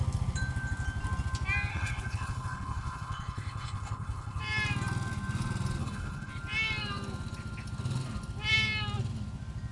Soundscapes > Urban
Rural Afternoon with Cat and Wind Chimes -Ganghwa island, Korea
UID: KR-GANGHWA-20251120-1620-002 Recorded in Dojang-ri, Ganghwa Island, Korea. This rural afternoon soundscape features wind chimes ringing in front of a small bookshop, a postman passing by on a motorbike delivering letters, a curious cat approaching the recorder, distant dogs barking, birds singing, and the steady rhythm of a carpenter repairing a nearby house, with an airplane flying overhead. 강화도 도장리에서 기록한 시골 마을의 오후 소리풍경이다. 책방 앞에 걸린 풍경이 바람에 울리고, 우편배달부가 오토바이를 타고 편지를 배달하며 지나간다. 녹음기에 호기심을 보이는 고양이가 다가오고, 멀리서 들려오는 개 짖는 소리와 새들의 지저귐, 그리고 목수가 집을 고치며 만들어내는 규칙적인 리듬 위로 비행기가 하늘을 가로질러 지나간다.
village, dogs, ganghwa, cat, wind-chimes, carpenter, rural, field-recording, postman, korea, ambience, birds, motorbike, afternoon, airplane